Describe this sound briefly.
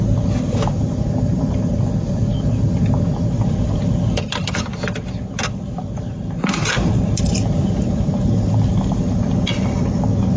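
Metal utensils clinking now and then against a stainless steel bowl and a small pot while tofu is scooped out of the pot.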